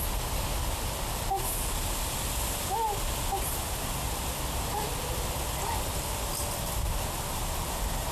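Siberian Husky puppy giving short, scattered whines and yelps, each a brief bent note, over a steady low rumble.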